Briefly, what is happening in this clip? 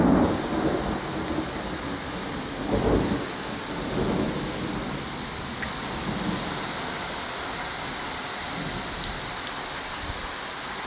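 Torrential rain pouring steadily in a severe thunderstorm.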